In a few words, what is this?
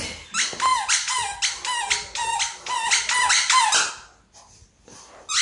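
squeaky toy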